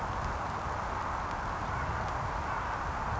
Berlin Buch, Deutschland - electric buzz
electric crackling from newly build 380kV high voltage power line, passing-by train
(Sony PCM D50)
26 January, 13:54